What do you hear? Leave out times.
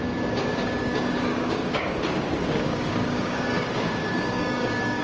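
Industrial plastic shredder running under load, its toothed rotor shafts grinding and tearing through plastic bags and film.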